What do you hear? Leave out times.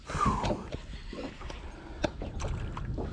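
A few sharp knocks and clicks of gear being handled on a boat over a steady wash of background noise.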